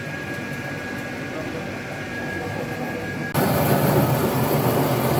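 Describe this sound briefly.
Borewell drilling rig: a steady hum with a thin high tone and a few metal clinks of wrenches on the drill pipe joint.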